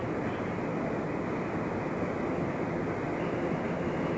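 Steady low rumble of a train approaching through a railway tunnel, growing slowly louder.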